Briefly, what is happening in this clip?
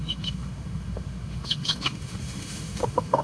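Young chickens clucking in short, scattered calls.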